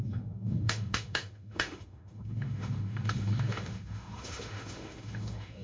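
A few sharp metallic clicks and some scraping from a motorcycle drum brake being worked by hand during a brake shoe change, over a steady low hum.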